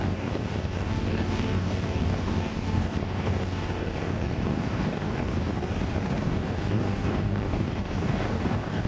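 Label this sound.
drone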